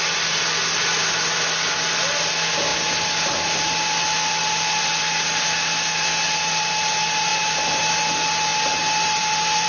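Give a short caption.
Vertical band sawmill running and sawing through a camphor (kusunoki) log as the carriage carries it past the blade.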